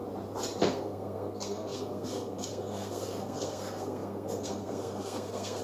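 Marker pen rubbing and squeaking on a whiteboard in a run of short strokes as a word is written, with one sharp click about a second in. A steady low hum runs underneath.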